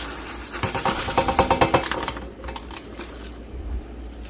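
Dry freeze-dried pasta and vegetable pieces pouring out of the meal pouch into a pot of just-boiled water, a quick dense rattle with the pouch crinkling. The rattle is loudest a second or two in, then thins to a few light ticks as the last pieces shake out.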